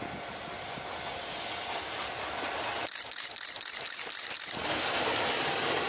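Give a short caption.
A JR Freight container train hauled by an EF210 electric locomotive comes closer, growing louder.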